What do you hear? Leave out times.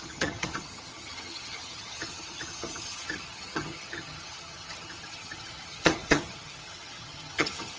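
Garlic and raw shrimp sizzling in butter in a stainless steel frying pan.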